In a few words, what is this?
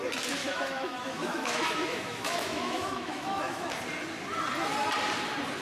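whistle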